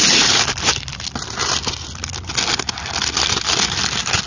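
Crinkly printed packaging wrap being handled and pulled open, crackling and rustling, loudest in the first second and then in short crinkles.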